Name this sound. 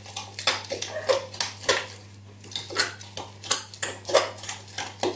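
spoon stirring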